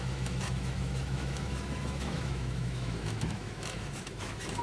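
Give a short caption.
Vehicle engine running under load as the vehicle drives over a rough forest track, heard from inside the cab. Short knocks and rattles from the bumps come through over the steady drone.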